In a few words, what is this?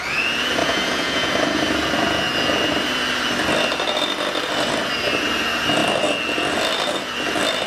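hand mixer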